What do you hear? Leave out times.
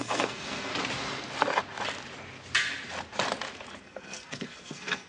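Hands working on car parts: scattered clicks, knocks and rustles as a wire is pulled through a rubber grommet and a plastic headlight housing is set into place.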